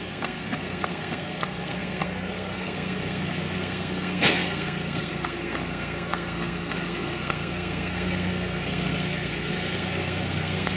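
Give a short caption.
Hoofbeats of a Mangalarga Marchador mare in the marcha batida gait on concrete.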